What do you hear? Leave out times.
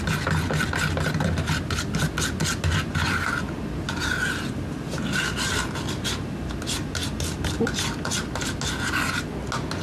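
A metal knife stirring and scraping thick paint around a small plastic cup.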